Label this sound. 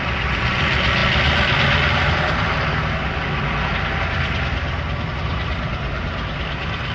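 locomotive engine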